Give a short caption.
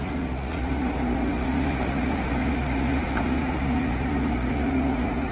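JCB tracked excavator's diesel engine and hydraulics running steadily as it digs, with a steady hum.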